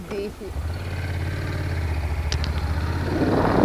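Honda NC700's parallel-twin engine running at low revs as the motorcycle rolls along slowly: a low, steady hum that sets in shortly after the start and grows gradually louder. Wind noise on the helmet-mounted microphone builds up near the end.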